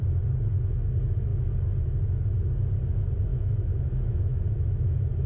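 Pickup truck cruising in fifth gear at about 50 mph, heard from inside the cab: a steady low engine and road rumble.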